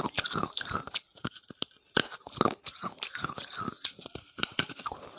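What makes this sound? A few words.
chewing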